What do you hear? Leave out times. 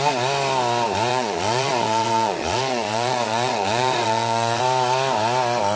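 Stihl MS 382 two-stroke chainsaw cutting into a sengon trunk at high revs, its pitch wavering as the chain loads up in the wood.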